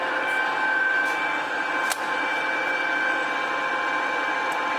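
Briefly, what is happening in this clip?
Toolmex engine lathe running under power with its lead screw turning, the drive gearing giving a steady whine of several pitches.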